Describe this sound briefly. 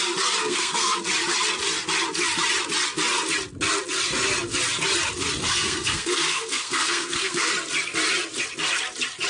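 Hand-milking a water buffalo: jets of milk squirt in quick succession into a stainless steel bucket of frothy milk, making a hissing patter.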